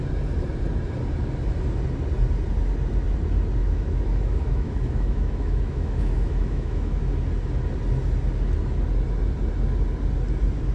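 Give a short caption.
Car driving along a narrow country lane, heard from inside the cabin: a steady low rumble of engine and tyres on the road.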